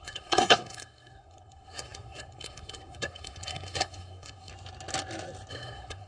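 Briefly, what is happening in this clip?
Scattered metallic clinks and knocks of hand tools and engine parts being handled.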